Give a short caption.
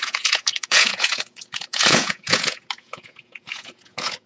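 Foil wrapper of a trading-card pack being torn open and crinkled, with cardboard box handling. The rustling comes in long busy stretches broken by a few sharp knocks and snaps.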